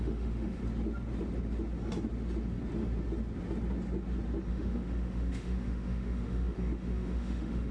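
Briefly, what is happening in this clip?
Komatsu PC130F excavator's diesel engine running steadily as the machine drives along on its steel tracks, with a fast, even clatter from the running gear.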